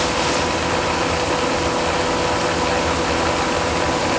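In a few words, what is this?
hum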